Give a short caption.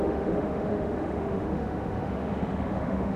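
IAR 330 Puma helicopter running while it hovers low: a steady turbine whine over a constant low rumble from the rotors.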